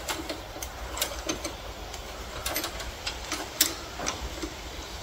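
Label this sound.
flaring tool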